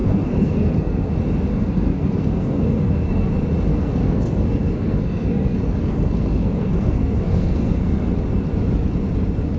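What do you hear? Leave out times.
Airbus A320 jet engines spooling up to takeoff thrust, heard from a cabin seat over the wing.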